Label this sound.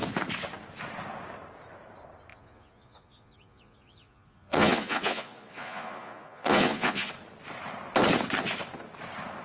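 rifle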